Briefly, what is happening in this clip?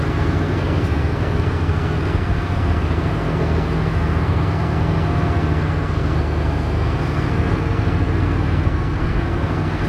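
Boat engine running steadily while the boat is under way.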